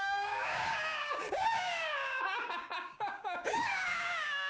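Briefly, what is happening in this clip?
A person doing the spring scream (vårskrik): long, high-pitched yelling cries with the pitch sliding up and down.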